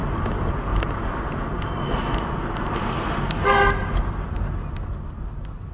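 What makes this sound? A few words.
car horn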